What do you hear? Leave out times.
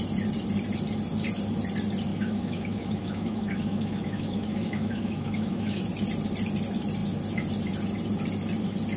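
Reef aquarium water circulating: a faint, steady trickle with small drips and splashes over a low hum, unchanging throughout.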